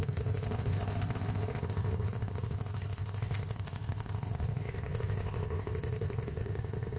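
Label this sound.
buggy engine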